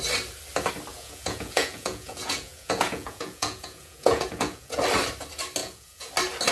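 Slotted stainless-steel spatula stirring and scraping a thick spiced onion-tomato masala around an aluminium pressure cooker, with irregular metal-on-metal clinks and scrapes over a sizzle of frying masala. This is the stage where the freshly added spice powders are fried into the masala.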